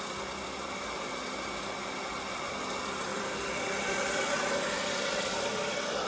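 Chris-Craft's Paragon P44R marine reduction transmission spinning in forward at about 1800 rpm on a test stand, a steady, pretty quiet machine hum that grows slightly louder about three and a half seconds in. With its reduction gear set now matched to right-hand rotation, the gears run without howling.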